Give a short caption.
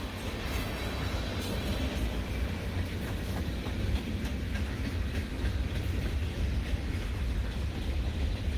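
Freight cars of a passing mixed-freight train rolling by at steady speed: a continuous rumble of wheels on rail, with some clickety-clack.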